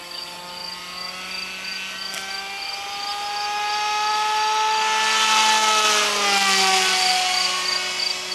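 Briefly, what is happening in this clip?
RC model F-16 jet's Speed 600 electric motor whining in flight.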